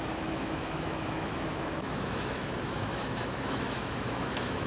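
Steady rumble and hum of a large cruise ship moving out through the channel, mixed with wind on the microphone. A steady hum fades out about two seconds in.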